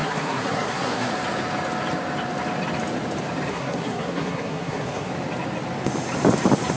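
Steady engine and road noise in the cabin of a moving coach, with a faint steady whine that fades out about halfway. About six and a half seconds in, several people's voices take over.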